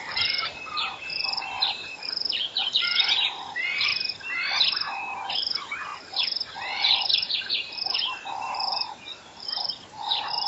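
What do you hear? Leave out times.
A busy chorus of wild birds.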